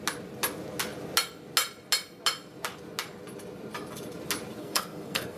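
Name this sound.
hammer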